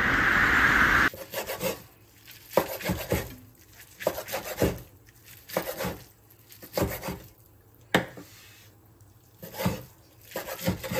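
Steady hiss that cuts off about a second in, then a kitchen knife cutting soaked seaweed on a wooden cutting board: separate strokes about once a second, with a few quick taps near the end.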